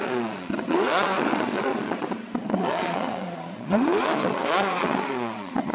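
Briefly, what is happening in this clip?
Lamborghini Aventador's V12 engine being revved hard in quick blips, the pitch shooting up and falling back again and again.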